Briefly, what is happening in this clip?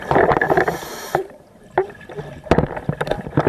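Scuba diver breathing through a regulator.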